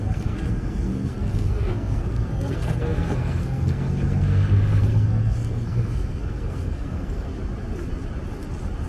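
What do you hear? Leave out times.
City street ambience: a steady low traffic rumble with scattered murmured voices of passersby.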